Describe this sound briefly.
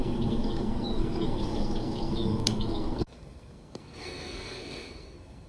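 Footsteps crunching and crackling through dry leaf litter and twigs, with a small bird chirping in short calls.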